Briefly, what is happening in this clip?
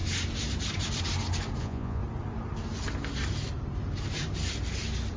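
Chinese painting brush dragged and pressed across paper in broad ink strokes, making a rubbing hiss of bristles on paper. It comes in several runs of strokes.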